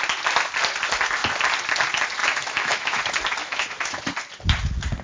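Audience applauding at the end of a talk, dying away about four seconds in. A loud low rumbling thump follows near the end.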